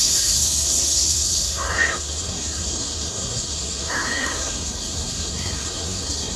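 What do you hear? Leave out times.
Young stray cat meowing several times, short calls that rise and fall in pitch, calling anxiously. A steady high hiss runs underneath.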